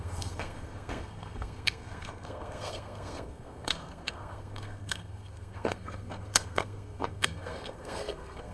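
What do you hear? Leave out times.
A person eating close to the microphone, biting and chewing, with irregular sharp crunches and mouth clicks over a low steady hum.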